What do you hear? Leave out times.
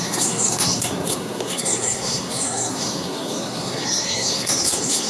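Small garden songbirds chirping and twittering, many short high calls overlapping, over a steady outdoor background hiss.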